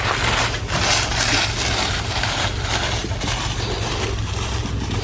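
Massey Ferguson MF 165 tractor's four-cylinder engine running steadily with a low, even hum.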